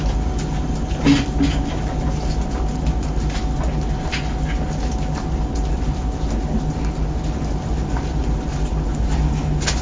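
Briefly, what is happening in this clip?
A rabbit and guinea pigs munching leafy greens: faint scattered crunches and leaf rustles over a steady low hum.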